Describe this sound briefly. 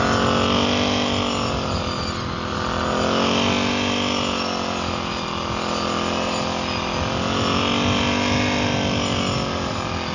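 Petrol brush cutter running while cutting thick grass.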